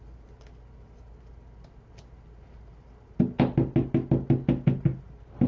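Rapid knocking on a hard, hollow-sounding surface, about six knocks a second: a run of about a dozen starting past the middle, a brief pause, then four more near the end.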